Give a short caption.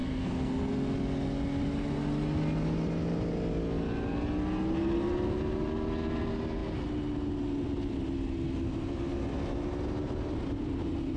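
Sport motorcycle engine running at road speed under steady wind rush, its pitch drifting with the throttle.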